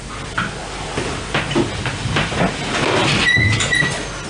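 Knocks, clicks and rustling of a wheeled stand-up transfer aid being handled as a person sits down from it onto a bed, with a short squeak twice about three seconds in.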